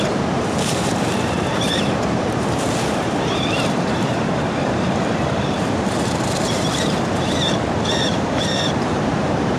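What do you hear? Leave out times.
Steady rush of river water over shoals, with short high whirs from a radio-controlled rock crawler's electric motor and gears as it is driven in bursts up the rocks.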